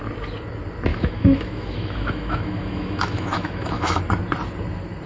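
Scattered light clicks and knocks of kitchen utensils and cookware being handled, one knock about a second in giving a brief metallic ring.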